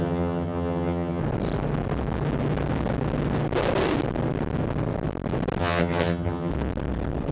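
Rally-prepared Subaru Impreza with a WRX turbocharged flat-four running hard on a gravel stage, heard from inside the stripped cabin: a steady engine drone under loud gravel and road noise. The engine note drops about three seconds in, and there are two louder bursts of gravel noise about three and a half and five and a half seconds in.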